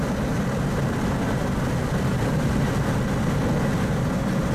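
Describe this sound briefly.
Mazda RX-8's twin-rotor rotary engine running at speed, heard from inside the cabin together with steady road and wind noise.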